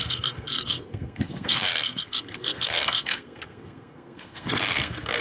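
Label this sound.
motorcycle kick-start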